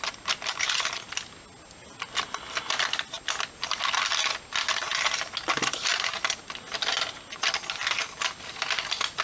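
LEGO bricks of a homemade 1x2x3 twisty puzzle clicking and clattering as its layers are turned rapidly by hand, with a short pause about one and a half seconds in.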